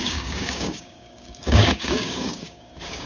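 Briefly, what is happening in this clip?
Knife slicing through a firm head of green cabbage on a plastic cutting board: a run of irregular crunching cuts, each ending in a knock of the blade on the board.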